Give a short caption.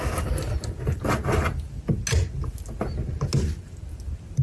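Scattered light metal clicks and scrapes of circlip pliers and a thin rod working a retaining circlip off the sun gear in a Laycock D-type overdrive's clutch sliding member.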